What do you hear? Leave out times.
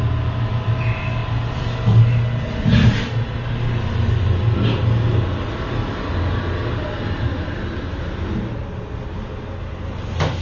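Steady low running hum of a Hungerburgbahn funicular car heard from inside the cabin as it moves through a station. A few short clunks come through.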